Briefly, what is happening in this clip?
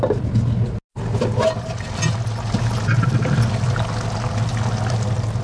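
Kitchen handling sounds over a steady low hum.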